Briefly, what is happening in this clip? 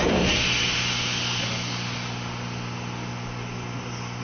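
Tokyo Metro 16000 series subway car just after its doors shut.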